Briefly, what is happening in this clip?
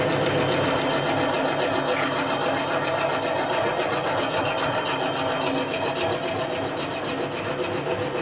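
Singer Talent domestic sewing machine running steadily while sewing a zigzag overcast stitch along a fabric edge.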